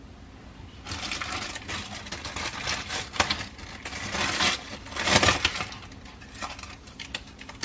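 Plastic packaging crinkling and tearing in irregular crackly bursts as a new spatula is unwrapped, starting about a second in and fading near the end.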